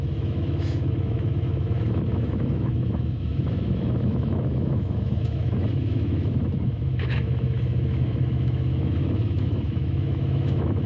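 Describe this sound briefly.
Motorcycle engine running steadily at low speed on a rough dirt track.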